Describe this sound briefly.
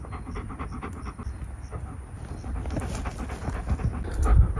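German Shepherd dog panting with its mouth open and tongue out: quick, short breaths repeating all through.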